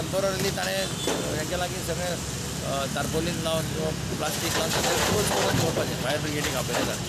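Men talking in the open over a steady low drone of an idling vehicle engine.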